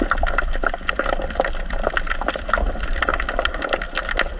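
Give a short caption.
Underwater reef ambience heard through the camera's housing: a dense, irregular crackle of sharp clicks over a steady watery hiss, the typical sound of snapping shrimp on a rocky reef.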